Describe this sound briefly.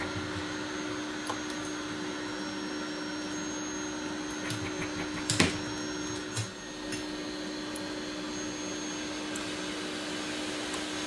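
Steady whirring drone of a small fan or motor with a constant low hum. A few sharp clicks of small tools and parts being handled stand out.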